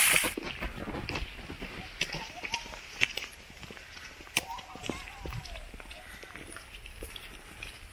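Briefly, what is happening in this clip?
Small rockery waterfall in a garden.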